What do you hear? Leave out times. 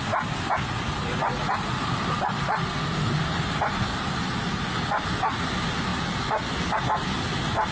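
A dog barking.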